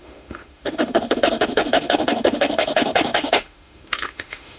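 Rapid back-and-forth scratching of a shell earring on a black jeweler's touchstone, about ten strokes a second for nearly three seconds, starting about a second in. A light click follows shortly after it stops.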